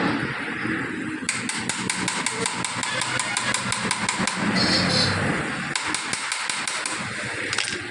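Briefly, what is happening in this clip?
Tool and metal-part clatter as a kids' bicycle's handlebar and stem are fitted and tightened.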